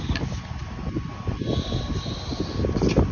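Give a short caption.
Wind buffeting the microphone, an uneven low rumble that rises and falls.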